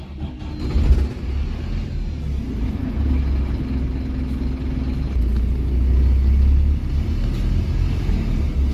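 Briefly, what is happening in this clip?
Onboard sound of a Scania N270 single-deck bus driving.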